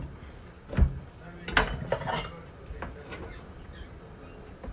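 Kitchen knife chopping bacon on a plastic cutting board: two sharp knocks about a second apart, then a clatter of the knife and a small bowl being handled as the pieces are gathered, with a few light taps and another knock near the end.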